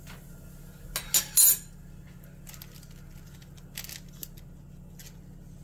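Brief clinks and clatter of kitchen things being handled: two loud, sharp ones about a second in, then a few softer taps, over a steady low hum.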